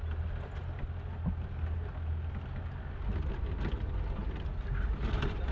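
Mahindra Thar 4x4 driving slowly over a rough dirt track, heard from inside the cab: a steady low engine hum with knocks and rattles from the bumps, more of them about five seconds in.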